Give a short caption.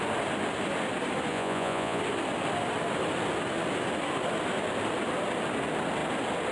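Steady, even rattling rumble of Hornby O gauge tinplate model trains running on tinplate track, blended with the general hubbub of a busy exhibition hall.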